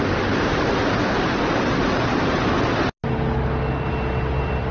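Shallow mountain river rushing over stones, a dense steady roar of water. About two and a half seconds in it cuts off abruptly and gives way to street traffic with a steady engine hum.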